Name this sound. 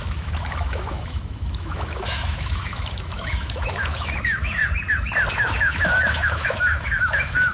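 water splashing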